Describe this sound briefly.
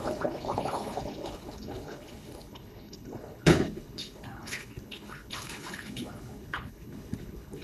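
Thick coconut-milk pork stew sloshing and plopping as it is poured from a stainless steel skillet into a glass baking dish.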